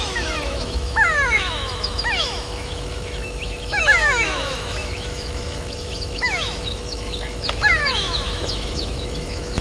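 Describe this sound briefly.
Birds calling in the bush.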